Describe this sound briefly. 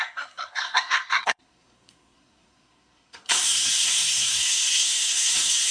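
Electric pressure rice cooker venting steam through its valve.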